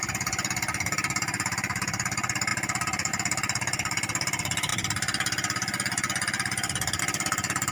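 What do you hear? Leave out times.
Small fishing boat's engine running steadily at constant speed.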